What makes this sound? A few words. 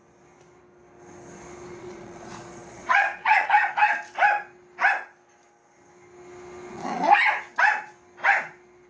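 dog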